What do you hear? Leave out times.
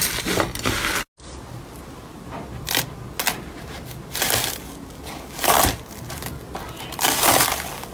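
Hands pressing, squashing and squeezing slime: soft cloud slime, foam-bead slime and clear glitter slime.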